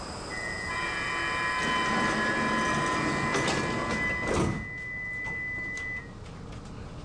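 Stockholm metro train running with a steady high whine. From about half a second in, several steady high squealing tones sound together, typical of brake or wheel squeal as the train slows. A loud clunk comes about four and a half seconds in, and the last tone cuts off about a second and a half later.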